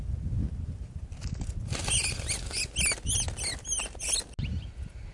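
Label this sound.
bird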